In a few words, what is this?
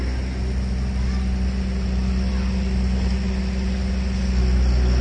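diesel engine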